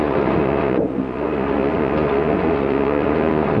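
Steady radio static: a hiss with faint steady humming tones through it, as on a noisy open communications channel. It cuts off abruptly just before speech resumes near the end.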